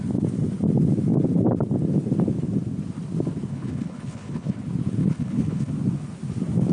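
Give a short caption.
Wind buffeting the microphone while a Nissan X-Trail drives slowly over a bumpy, overgrown dry-grass meadow, with irregular thumps from the rough ground.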